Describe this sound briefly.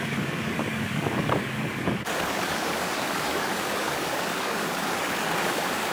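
Road and engine noise inside a moving vehicle, a low steady hum with a few light clicks.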